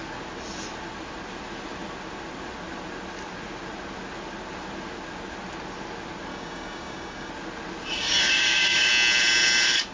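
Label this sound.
relay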